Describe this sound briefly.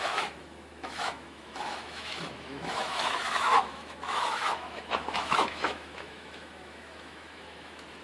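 Hand trowel rubbing and scraping wet cement render across a concrete block wall, in quick repeated strokes.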